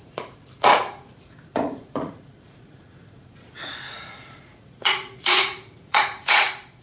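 A hammer tapping on a wooden-bodied hand plane to set its iron and wedge: sharp knocks with a short metallic ring, three in the first half, a brief faint rustle, then four more in quick pairs. One blow meant for the wedge strikes the iron instead, backing the iron out.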